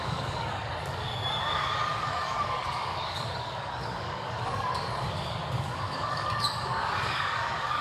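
Busy indoor volleyball-gym din: volleyballs being struck and bouncing on the court, with a steady background of voices in a large, echoing hall.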